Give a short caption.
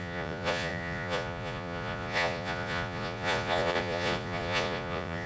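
Railroad tie-exchanger machine working wooden crossties: repeated knocks and clatter of timber and ballast.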